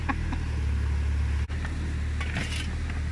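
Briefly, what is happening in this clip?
Digger's diesel engine running steadily.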